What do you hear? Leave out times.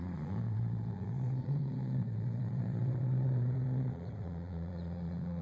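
A utility bucket truck's engine running with a steady low hum.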